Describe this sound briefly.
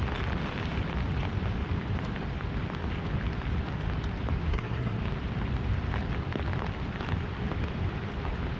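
Rain falling on an umbrella held overhead: a steady hiss made of many small drop clicks, with a few sharper, louder drops.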